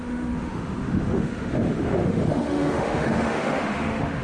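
A car going by on the street, its road noise swelling to a peak around three seconds in and then easing off.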